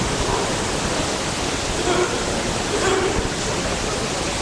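Loud steady hiss with no rhythm, with a voice faintly audible beneath it.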